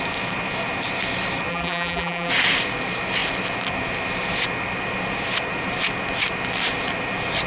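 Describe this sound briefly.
Long natural fingernails scratching across bare skin.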